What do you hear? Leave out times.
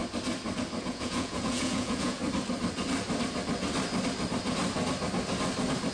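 Shay geared steam locomotive No. 4 of the Cass Scenic Railroad working hard up grade, its exhaust chuffing in a fast, steady beat that grows steadily louder as it approaches.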